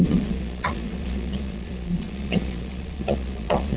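A handful of faint, irregular clicks and taps over a steady low hum, with a soft low thump just at the start.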